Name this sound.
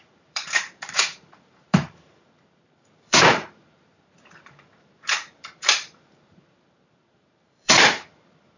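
BB gun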